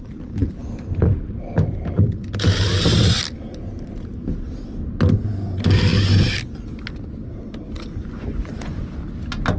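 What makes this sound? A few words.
impact driver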